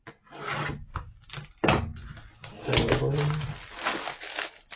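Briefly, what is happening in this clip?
Plastic shrink wrap being torn and stripped off a sealed trading-card box, crinkling in bursts.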